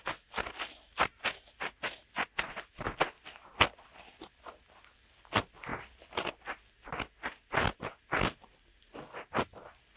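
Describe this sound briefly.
Fingertips rubbing and pressing into both silicone ears of a binaural microphone for finger ear cleaning.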